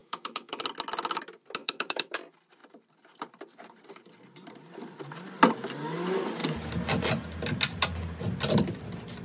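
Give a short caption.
Hand-tool work on worn screws at a marine diesel engine.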